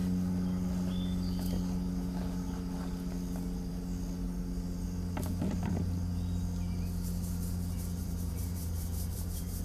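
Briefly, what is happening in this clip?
Soil being shaken and rubbed through a hand-held metal sieve.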